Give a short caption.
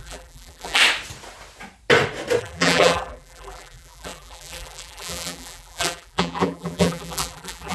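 Knocks, scrapes and rubbing of parts and tools being handled during dismantling work.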